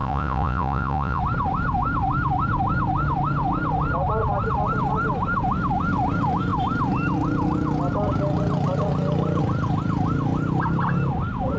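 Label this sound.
siren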